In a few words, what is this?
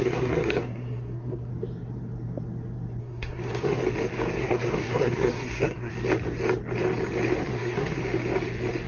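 brush spinner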